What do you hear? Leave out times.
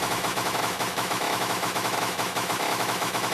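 Speedcore track: distorted kick drums hammered at extreme tempo, around 666 beats per minute, so fast they run together into a continuous rattle over sustained distorted tones.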